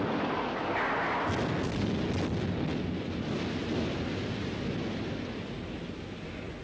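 Large structure collapsing in a controlled demolition: a steady deep rumble with crackles of falling debris about one and a half to two and a half seconds in, slowly dying away.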